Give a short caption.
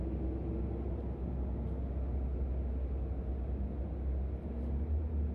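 Steady low rumble of a vehicle engine running, with a hum that comes and goes and a couple of sharp clicks.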